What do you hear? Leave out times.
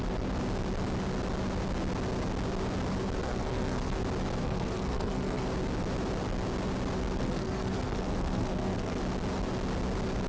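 Ultralight aircraft engine running steadily in cruising flight, a constant drone under heavy wind rush over the microphone. There is no change in pitch or level.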